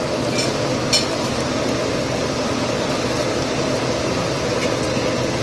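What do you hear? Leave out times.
Ground meat and tomato sauce sizzling and bubbling in a pot while a wooden spoon stirs through the thick sauce.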